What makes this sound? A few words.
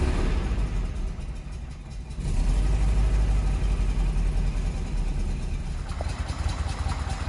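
car engine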